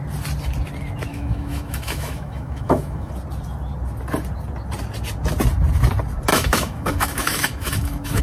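Wind rumbling on the microphone, with scattered rustles and scrapes of gloved hands working soil and setting seedlings in a raised bed. Two sharper clicks come a little past halfway.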